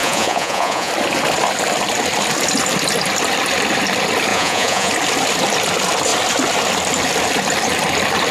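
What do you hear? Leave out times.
Heavy stream of water gushing steadily from a large outlet pipe into a concrete tank.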